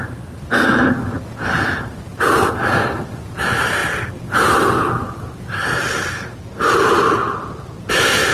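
A man breathing hard and winded after a set of exercise, faint breaths in and out about once a second, each a short rush of air.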